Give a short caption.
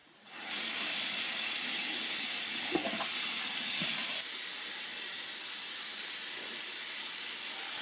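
Bathroom sink faucet running, a stream of water pouring into the basin.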